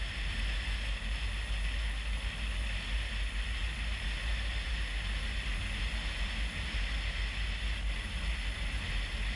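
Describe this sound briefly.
Steady rumble of a car driving on the road, deep and even, with a constant hiss of tyre and wind noise over it.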